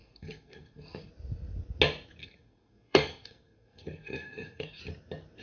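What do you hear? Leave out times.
The rim of a large upturned glass knocking and scraping on a ceramic plate as it is twisted in thick chamoy, giving irregular clinks and knocks.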